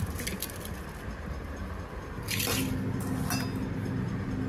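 A few light clicks and knocks of steel bowls being handled as ingredients are set out, the sharpest about two seconds in, over a low steady hum.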